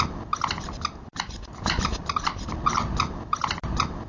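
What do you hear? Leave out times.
Marker pen scratching across a whiteboard in quick, short strokes as lettering is written, faint.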